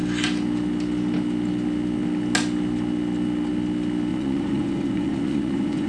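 Steady mechanical hum, with a few faint clicks and one sharper click about two seconds in.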